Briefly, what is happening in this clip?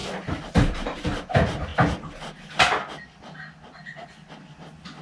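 Dishes being washed at a kitchen sink.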